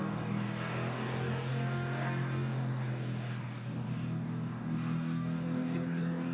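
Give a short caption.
V8 engines of historic touring cars, a Ford Mustang among them, running hard past on the circuit. Several engine notes overlap.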